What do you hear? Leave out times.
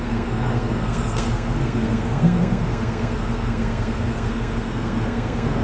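A KiHa E130 diesel railcar standing with its engine idling: a steady low hum.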